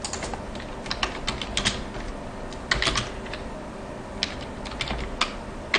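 Typing on a computer keyboard: faint keystrokes in short, irregular runs with pauses between them.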